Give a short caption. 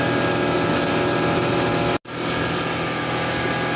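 Motorboat engine running steadily under way, with water rushing past the hull.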